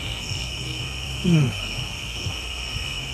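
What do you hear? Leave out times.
Steady chorus of night crickets chirping.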